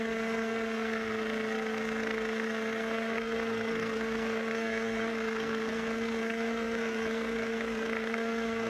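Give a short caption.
Electric motor and gears of a Tamiya radio-controlled car whining steadily at speed, the pitch creeping slowly upward.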